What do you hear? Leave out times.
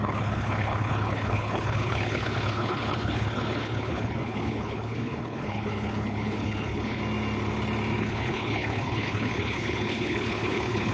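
Case 770EX backhoe loader's diesel engine running steadily, its speed stepping up and down a few times as the machine works and drives.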